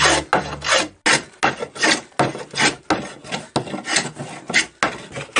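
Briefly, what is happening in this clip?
Hand plane shaving a wooden blank on a workbench, in quick repeated push strokes that scrape steadily one after another.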